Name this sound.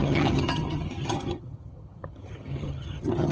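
wood chipper disc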